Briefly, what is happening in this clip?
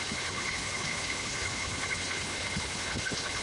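1982 Camaro's carbureted 2.8-litre V6 running at idle with a steady high-pitched whine, which the owner thinks comes from a pulley.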